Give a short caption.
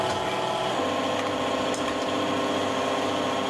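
Metalworking lathe spinning a tapered steel workpiece while a roller tool rubs and scrapes along it. The machine gives a steady whine of several held tones, with irregular scraping early on.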